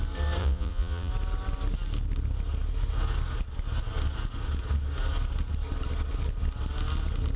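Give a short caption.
A speedway derby car's engine heard from inside the cabin, its revs rising and falling as it is driven hard, over a heavy low rumble.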